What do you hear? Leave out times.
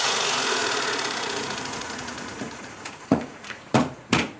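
100-volt Japanese-market electric jigsaw running with no load, its blade stroking up and down.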